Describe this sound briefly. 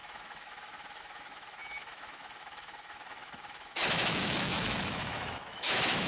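Twin-barrel 23 mm anti-aircraft autocannon, a ZU-23-2 mounted on a truck, firing long bursts.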